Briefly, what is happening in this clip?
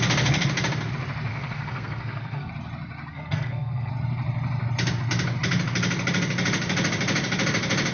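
Sharp top-loading automatic washing machine spinning with an empty tub: a steady motor hum under loud rattling and knocking as the wobbling tub hits the side of the cabinet.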